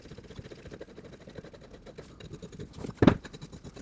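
Steel grinder parts handled with gloved hands: faint scraping and rattling of metal, with one sharp metal clunk a little over three seconds in.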